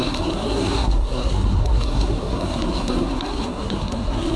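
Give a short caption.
Car driving on an expressway in typhoon weather: steady road and engine noise with wind and rain on the car.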